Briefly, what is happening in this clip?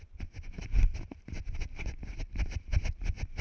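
Wind buffeting and rubbing on a worn action camera's microphone while its wearer runs: a dense, irregular low rumble broken by quick knocks, likely footfalls and the camera jolting.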